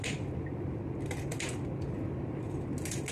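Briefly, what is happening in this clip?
Kitchen scissors snipping through the hard shell of raw mantis shrimp: a few sharp, crisp clicks in small clusters.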